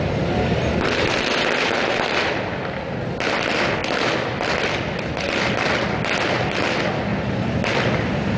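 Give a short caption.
Strings of firecrackers going off in rapid crackling spells.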